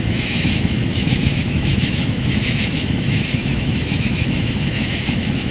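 Wood fire burning in a titanium tent stove: a steady rushing noise with a low rumble underneath and a hiss that swells and fades.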